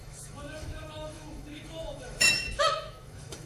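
Boxing ring bell struck twice, about half a second apart, signalling the end of the round.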